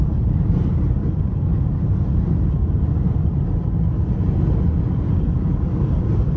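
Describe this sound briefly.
Steady low rumble of a car driving, heard from inside the cabin: road and tyre noise with the engine underneath.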